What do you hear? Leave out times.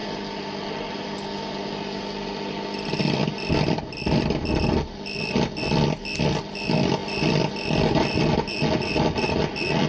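Shortwave radio reception from a one-tube 6J1 SDR receiver running on about 3 V, with modest results: steady static hiss with several steady whistling tones.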